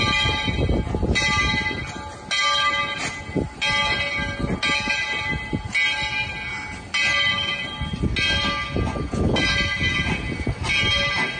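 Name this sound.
locomotive bell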